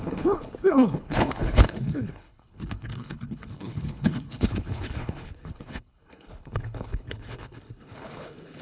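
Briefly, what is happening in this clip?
Helmet-camera sound of a dirt bike riding down a steep, rocky single-track trail: uneven engine and tyre noise with knocks from the rocks.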